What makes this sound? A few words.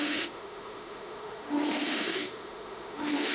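sewing machine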